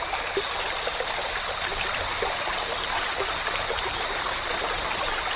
中路坑溪, 埔里鎮桃米里 - Stream and Birdsong
Birdsong, Stream, Cicadas cry, Early morning
Puli Township, Nantou County, Taiwan, June 2015